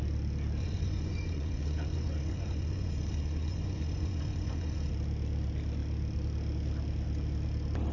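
A steady low rumble, with one sharp click near the end.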